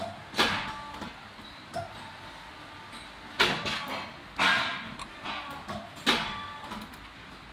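Metal knocks and scrapes of a hand tool against a steel press plate and a rubber-coated dumbbell head being worked out of the mould: four louder clanks with a short metallic ring among smaller clinks.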